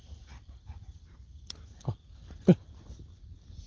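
Golden retriever giving two short vocal sounds, a weaker one about halfway and a louder one about two-thirds of the way in, each falling in pitch, over a steady chorus of night insects.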